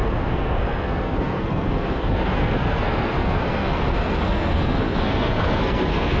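Heavy surf and strong wind buffeting the microphone: a steady, unbroken rush of noise, heaviest in the low end.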